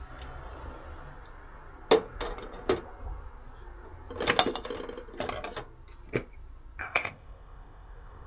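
Small skincare bottles and caps being handled and set down among toiletries on a metal wire shelf rack: a string of sharp clicks, clinks and knocks, loudest about two seconds in, with a denser clatter around the middle.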